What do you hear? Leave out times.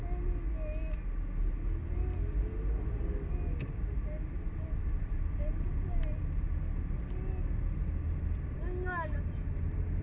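Steady low rumble of a car's engine and tyres heard from inside the cabin as it drives, with faint voices talking underneath.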